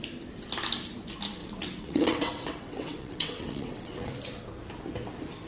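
Eating sounds: wet chewing and lip smacks, with fingers squishing rice into curry gravy on steel plates, in irregular short clicks and smacks. The loudest smack comes about two seconds in.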